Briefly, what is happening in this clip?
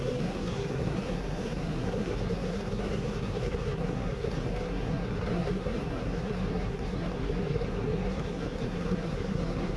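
Automatic tunnel car wash heard from inside the car: water and foam spraying steadily against the windows, over a constant machine hum.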